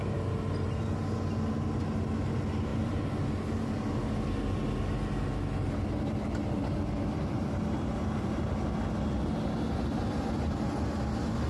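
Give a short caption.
Diesel engine of a Hitachi Zaxis 210F amphibious excavator running steadily with an even low hum as the machine crawls on its pontoon tracks.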